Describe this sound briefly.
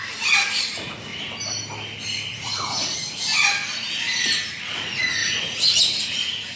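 Many birds calling at once in a dense, overlapping chorus of shrill squawks, squeals and chirps.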